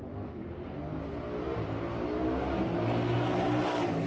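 Yamaha RD500's two-stroke V4 engine revved on the stand, building over about four seconds and easing off near the end.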